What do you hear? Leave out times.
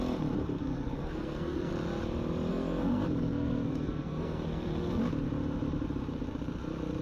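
Dirt bike engine running under the rider.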